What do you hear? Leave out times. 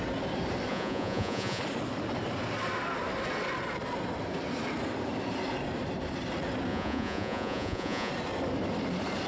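Double-stack intermodal freight train of container well cars rolling past close by: a steady rumble of steel wheels on rail.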